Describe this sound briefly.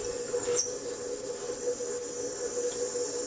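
Montgomery Ward USM 890 wringer washer's electric motor running with a steady hum and a faint high whine, unchanging throughout.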